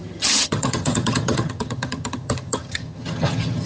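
Computer keyboard typing: a quick run of key clicks for about two seconds, over a low steady hum. A short loud burst of noise about half a second in comes before it.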